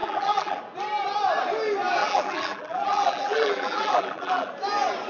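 A crowd of fight spectators shouting, many raised voices overlapping without a break.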